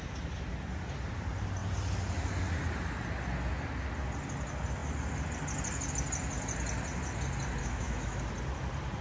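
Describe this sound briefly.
Passing road traffic.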